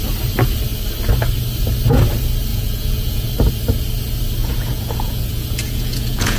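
A pot of pig feet simmering under a glass lid on an electric stove, giving a steady faint hiss. Scattered light clicks run through it, and near the end there is a short clatter as the glass lid is lifted off the pot.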